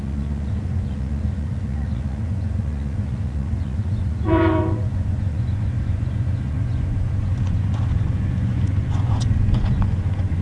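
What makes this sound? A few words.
train horn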